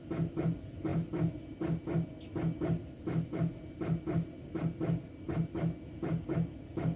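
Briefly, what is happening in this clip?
Teleflex Arrow intra-aortic balloon pump running.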